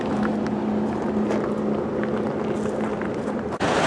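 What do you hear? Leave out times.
Atlantic surf: small waves breaking and foam washing up a flat sandy beach, a loud, steady rushing that swells now and then.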